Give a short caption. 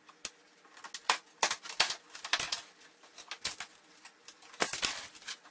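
Irregular clicks, taps and clatter of a flat-screen TV's metal back plate and plastic edge clips being worked loose by hand during a teardown, over a faint steady hum.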